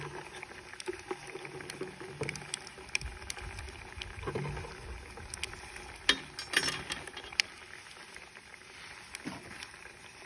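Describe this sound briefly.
Liquid nitrogen boiling off around a plastic ice-cube tray: a quiet, steady sizzle scattered with small irregular crackles and ticks.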